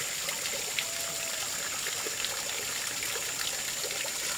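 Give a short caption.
Water pouring from a hose into a pond, a steady trickling splash, with a thin, steady high-pitched whine above it.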